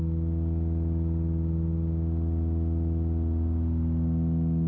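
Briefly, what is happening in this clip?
Steady cabin drone of a Britten-Norman BN-2B-26 Islander in cruise, heard from a passenger seat: its twin Lycoming six-cylinder piston engines and propellers running evenly as a loud, low, pitched hum with a hiss above it.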